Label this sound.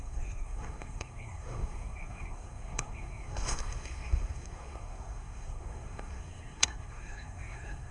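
waterbird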